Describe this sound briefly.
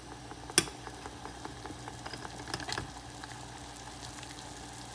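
Water at a full boil in a saucepan on the stove, a steady bubbling hiss.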